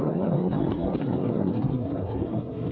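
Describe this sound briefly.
Mountain bike rolling down rocky singletrack: the tyres crunch and clatter over loose stones and the bike rattles, with many short knocks throughout. Wind buffets the action camera's microphone.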